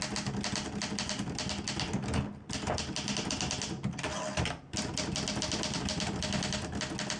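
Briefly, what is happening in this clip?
1945 Olympia Progress portable typewriter typed on at speed.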